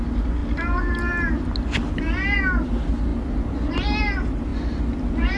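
Domestic cat meowing repeatedly: four meows about a second and a half apart, each rising then falling in pitch. A steady low hum runs underneath, and a single click sounds about one and a half seconds in.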